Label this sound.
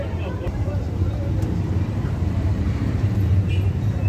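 traffic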